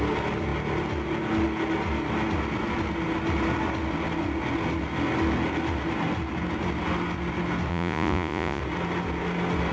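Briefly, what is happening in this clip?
Loud, distorted live industrial rock played through a club PA, with held droning low notes over a pounding, steady beat and no clear vocals.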